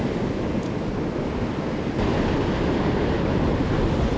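Small surf washing up over sand and reef at the water's edge, with wind buffeting the microphone; the wash swells louder about two seconds in.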